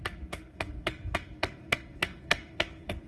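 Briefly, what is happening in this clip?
A tent stake being hammered in.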